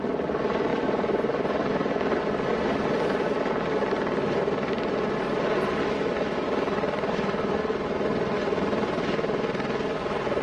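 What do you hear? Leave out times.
A steady, loud engine drone made of several pitched tones that drift slowly up and down in pitch.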